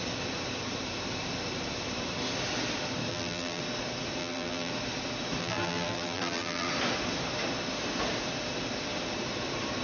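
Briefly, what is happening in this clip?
Steady hum and hiss of CNC machining centres running, with several steady tones.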